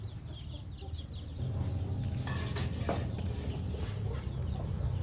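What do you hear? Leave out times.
Moringa sprigs being handled and their leaves stripped into a plastic bowl.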